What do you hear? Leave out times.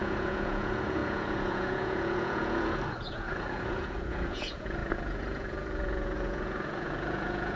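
Single-cylinder 200cc Honda four-stroke engine of a Sodi GT5R rental kart running under the driver on a lap, its pitch rising and falling with throttle through the corners.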